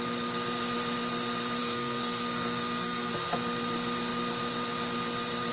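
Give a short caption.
Homemade DIY 3D printer running mid-print: a steady machine hum and whine.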